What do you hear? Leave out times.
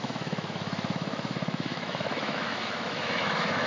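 Super Puma twin-turbine military helicopter, rotors and engines running loud as it hovers low after lift-off.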